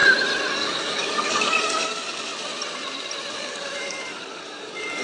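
Radio-controlled Mercedes-Benz truck with tipper trailer driving, its drivetrain giving a wavering mechanical whine that fades as it moves off.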